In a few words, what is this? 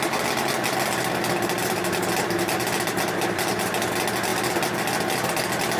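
car engine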